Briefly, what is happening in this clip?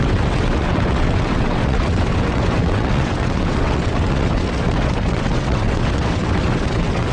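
A car being driven at speed on a circuit, heard from inside the cabin: engine, tyre and wind noise recorded so loud that it stays pinned at full level and overloads the microphone throughout.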